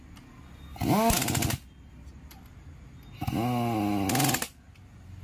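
Handheld power impact wrench running bolts on the diesel engine's cylinder head in two bursts, a short one about half a second in and a longer one near the end. Each burst has a motor whine that rises and falls over rapid hammering.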